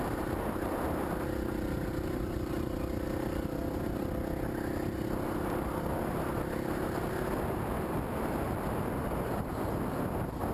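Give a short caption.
Dirt bike engine running steadily as the bike rides along a dirt track, its pitch shifting slightly with the throttle, under heavy wind noise on the helmet-mounted microphone.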